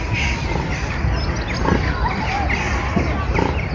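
Small birds chirping repeatedly over a steady low rumble of wind on the microphone.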